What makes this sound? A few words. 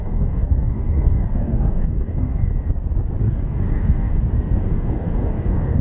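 variometer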